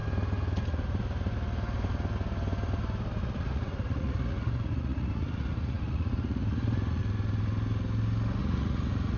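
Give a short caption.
ATV engine running while riding along a dirt trail.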